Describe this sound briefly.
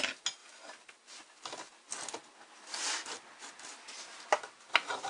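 Hand tools and the metal inverter housing being handled during bench disassembly.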